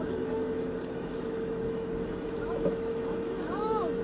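Steady drone of a ship's engines, one constant hum, under a rush of wind and water on the open deck.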